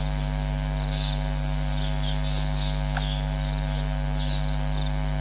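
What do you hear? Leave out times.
Steady electrical mains hum, made of several constant tones.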